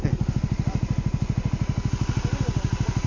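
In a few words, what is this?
motorcycle engine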